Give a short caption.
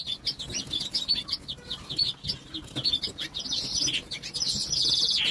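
Canaries chirping in a quick, continuous run of high twitters.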